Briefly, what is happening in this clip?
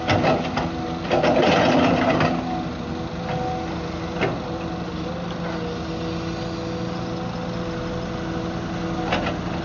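Caterpillar tracked excavator running steadily while digging, its engine and hydraulics giving a constant drone with a few steady tones.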